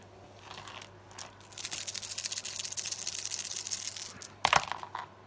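A handful of six-sided dice rattling for about three seconds as they are shaken and rolled, a dense run of small clicks, followed by a brief louder sound just after four and a half seconds in.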